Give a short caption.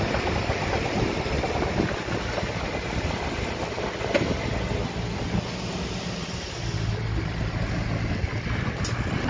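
Heavy diesel engine of earthmoving machinery running steadily.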